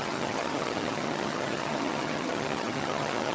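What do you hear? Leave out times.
Steady, unbroken rush of flowing and falling water in a water-treatment filtration unit.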